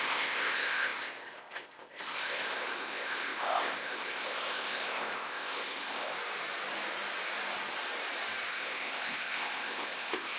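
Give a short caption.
Dyson V8 Absolute cordless stick vacuum running on its max suction setting, a steady high whine over rushing air.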